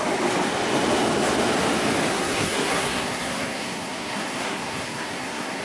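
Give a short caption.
A DF11 diesel-electric locomotive and its 25Z passenger coaches passing through at speed without stopping.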